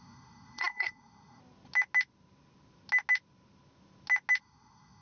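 Escort Passport 9500ci radar detector's power-on self-test tones: four quick double beeps about a second apart, then a single higher-pitched beep near the end.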